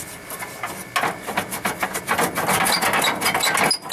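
Salt-corroded hinges and lid of a truck-bed toolbox being worked by hand, giving a run of rapid, irregular metallic clicks and rattles from about a second in; the hinges are ruined by salt-water rust.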